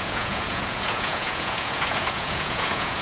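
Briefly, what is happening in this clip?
Hailstorm with rain pelting down: a steady dense hiss with scattered sharp ticks of hailstones striking.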